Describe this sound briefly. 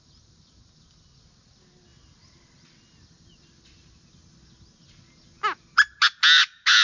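Chinese francolin calling loudly.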